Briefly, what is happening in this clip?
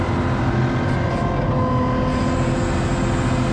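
An ASV RT-40 compact track loader's diesel engine runs steadily, heard from inside the cab, with a steady whine over the engine note.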